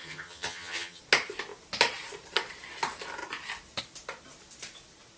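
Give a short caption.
A metal spoon stirring a thin liquid in a stainless steel pot, scraping and clinking sharply against the pot's side and bottom.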